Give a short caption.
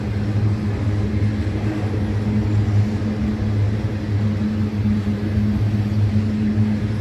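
Freight train wagons rolling past on the rails: a steady rumble with a low hum, with no horn or sudden clanks standing out.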